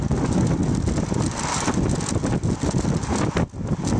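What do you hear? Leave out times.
Wind rushing over the microphone of a bike-mounted camera on a fast road-bike descent, with tyre roar and the rattle and knocks of the road through the homemade handlebar mount.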